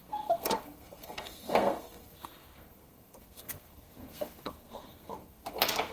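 Scattered light metal clinks and knocks as a hot cast-iron plane part and its clamps are handled and reset on a steel block. The louder knocks come about half a second in, about one and a half seconds in, and as a short cluster near the end.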